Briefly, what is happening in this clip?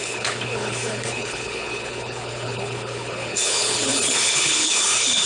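Ridgid R4520 table saw ripping plywood into thin strips.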